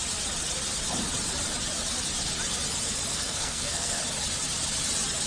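Steam locomotive hissing steadily as steam escapes while it stands at the platform.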